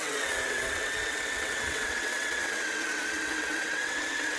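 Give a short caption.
Worx 5-inch 20V battery-powered mini pruning chainsaw cutting through a log, its motor pitch wavering as the chain bites into the wood.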